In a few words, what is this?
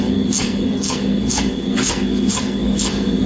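cold welder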